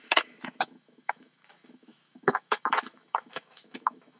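Handling noises of an unboxing: a plastic DVD case is put down and the next item is rummaged out of a box. A string of sharp clicks, taps and rustles, busiest near the start and again in the second half.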